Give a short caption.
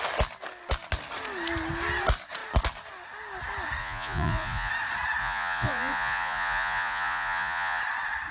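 A large flock of snow geese calling overhead in a dense, continuous chorus of honks.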